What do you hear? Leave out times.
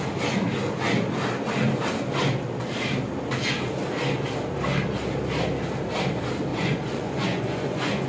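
A ladle scraping and scooping thick carrot halwa against a large metal cooking pot, in repeated scraping strokes at a steady rhythm.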